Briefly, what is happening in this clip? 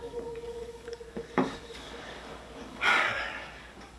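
Table and chair handling noises as a person gets up from a wooden chair.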